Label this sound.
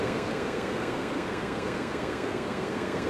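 rain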